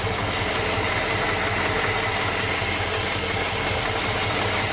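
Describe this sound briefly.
1964 Studebaker Hawk Gran Turismo's V8 engine idling steadily, heard up close at the open engine bay.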